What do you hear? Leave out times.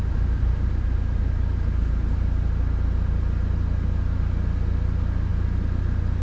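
Steady low rumble of engine and road noise inside a Subaru WRX's cabin while driving, holding an even pace without revving.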